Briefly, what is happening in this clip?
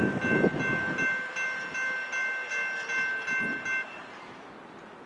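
Cars and a pickup truck passing over the grade crossing.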